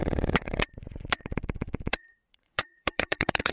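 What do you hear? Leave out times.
Action camera clattering and scraping as it tumbles along an asphalt road.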